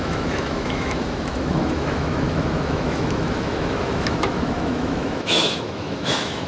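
Steady low outdoor rumble with a few faint clicks. About five and a half seconds in come two short rubbing strokes of a hand cleaning the skylight glass.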